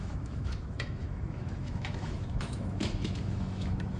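A series of light knocks and clicks from handling gear on a fishing boat, the sharpest about three seconds in, over a steady low hum.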